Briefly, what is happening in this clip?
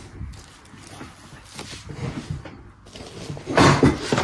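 Bubble-wrapped card boxes being handled and lifted out of a cardboard shipping carton: crinkling of the bubble wrap and rustling packaging.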